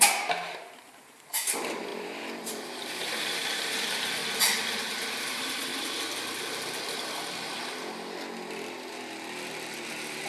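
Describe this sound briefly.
Filamatic DAB-A-32-2 air-operated liquid filling machine running: a steady mechanical and pneumatic noise whose tone slowly rises and falls as it cycles.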